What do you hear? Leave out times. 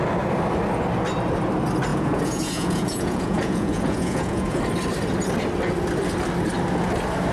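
Passenger railroad cars rolling slowly past: steel wheels on rail in a steady rumble, with clicks as the trucks cross rail joints and a low steady hum underneath.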